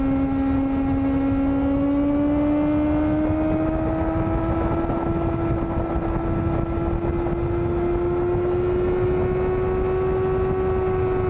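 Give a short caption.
Yamaha WR250R supermoto's single-cylinder four-stroke engine under way at track speed, heard from on board with heavy wind rush on the microphone.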